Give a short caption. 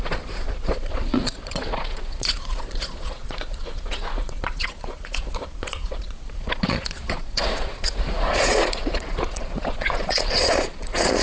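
Close-miked eating: crunchy bites and chewing of a fried chicken cutlet and wide flat noodles in chili oil.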